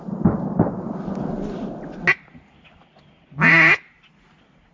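A few sharp knocks and a faint rustling hiss, then about three and a half seconds in a single loud nasal duck quack.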